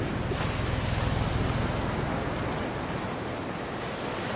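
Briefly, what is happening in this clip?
Ocean waves breaking.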